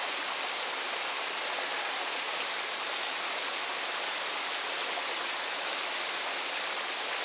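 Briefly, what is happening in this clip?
Small waterfall spilling down granite ledges into a pool: a steady rush of falling water.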